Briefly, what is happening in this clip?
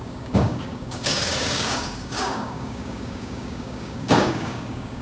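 Tools and parts being handled during a car's front brake pad change.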